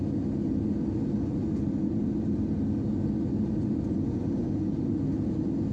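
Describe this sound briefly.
Cabin noise of an Airbus A320-216 on final approach, heard from a window seat beside the wing: its CFM56 turbofan engines and the airflow past the fuselage make a steady, unchanging low drone with a hum held underneath.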